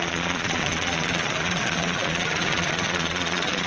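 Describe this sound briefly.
Tractor diesel engine running steadily while it tows a chopper machine.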